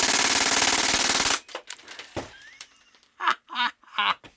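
Crosman DPMS full-auto SBR CO2 BB air rifle firing one rapid full-auto burst of about a second and a half, a fast, even string of CO2 shots that stops abruptly.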